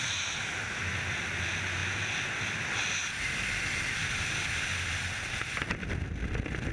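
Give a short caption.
Freefall wind rushing over the camera's microphone in a steady, loud noise.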